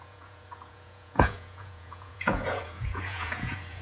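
A sharp knock about one and a half seconds in, then rustling and a few softer knocks, over a steady low hum.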